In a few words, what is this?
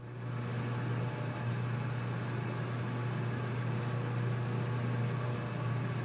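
kitchen machinery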